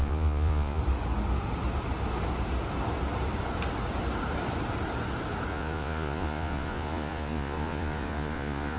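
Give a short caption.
Adtranz-CAF electric multiple unit accelerating, its traction motors giving a whine of several tones that climbs steadily in pitch.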